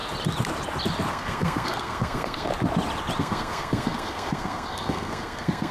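Horses' hooves on the sand arena footing: a run of dull, uneven hoofbeats.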